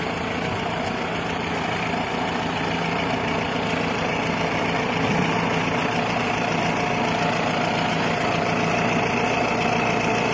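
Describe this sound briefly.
Mahindra Arjun tractor's diesel engine running steadily under load while pulling a plough through the field, growing louder as it comes close.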